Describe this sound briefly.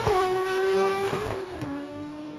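Two drag-racing motorcycles launching side by side at full throttle.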